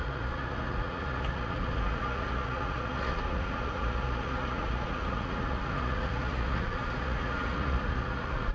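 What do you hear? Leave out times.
Snowmobile engine running steadily while the sled rides along a snow trail.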